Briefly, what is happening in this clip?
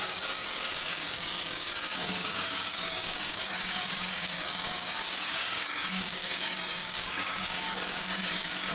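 Handheld electric angle grinder grinding stainless steel sheet, the disc running steadily against the metal.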